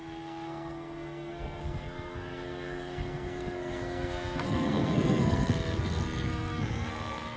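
Radio-controlled model airplane's motor and propeller droning steadily overhead, its pitch drifting a little. A louder, rougher rush builds from about four seconds in and fades after seven.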